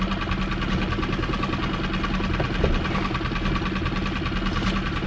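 Small fishing boat's engine idling steadily.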